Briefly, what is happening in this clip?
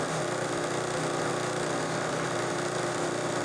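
Sewing machine running fast and steadily, stitching a machine-embroidery border.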